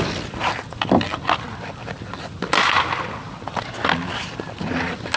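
Ice hockey shots on ice: sticks cracking against pucks and pucks hitting the target, about five sharp cracks, the loudest about halfway through.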